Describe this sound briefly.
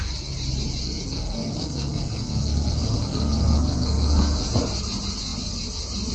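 Steady high-pitched chirring of insects in the background, with a low hum and a few faint clicks from handling a stainless-steel wire leader and its crimp sleeves.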